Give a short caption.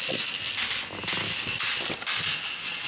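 Irregular clicks and knocks of plastic toy marble-run pieces and marbles being handled.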